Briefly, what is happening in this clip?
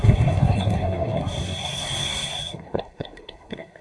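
Scuba diver breathing through a regulator underwater.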